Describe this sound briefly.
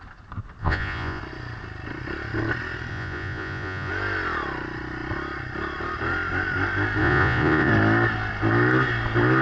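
Dirt bike engine running as it is ridden along a trail, its revs rising and falling with the throttle.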